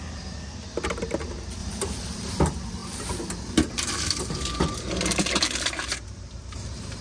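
Empty plastic bottle knocking into a Teraoka plastic-bottle recycling machine, then the machine whirring in short runs as its motorised drum door rotates shut to take the bottle in and opens again. There are a few sharp clicks and knocks, and a brief beep-like tone partway through.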